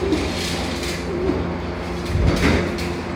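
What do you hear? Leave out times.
Young black-winged kites giving a few faint, short, low calls while being fed meat in a wire-mesh cage.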